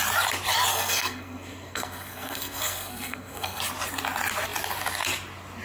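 A thin stick drawn through cake batter in a metal baking pan: soft scraping and swishing, loudest in the first second or so, with several sharp ticks as the stick knocks against the tin.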